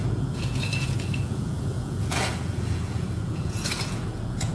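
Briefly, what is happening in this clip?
Salted water heating to the boil in a large stainless steel pot on a gas hob: a steady low rumble, with a number of short metallic clinks of pots and utensils.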